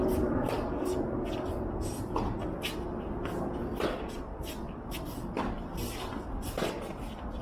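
Tennis ball struck back and forth in a rally: five sharp racket hits about one and a half seconds apart, alternately louder and softer as the near and far player strike. Many faint scuffs in between.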